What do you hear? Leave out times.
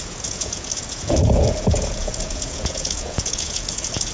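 Seawater sloshing and dripping around a camera held at the sea surface, with a handful of short, louder splashes.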